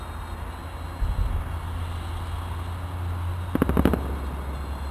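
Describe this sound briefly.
Distant fireworks.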